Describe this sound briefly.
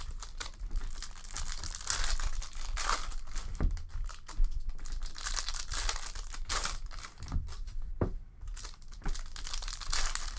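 Hockey trading card pack wrappers being torn open and crinkled by hand, one pack after another, in repeated bursts of tearing and rustling, with a few short soft knocks.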